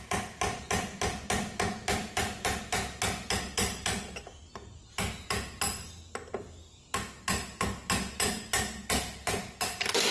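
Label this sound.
hammer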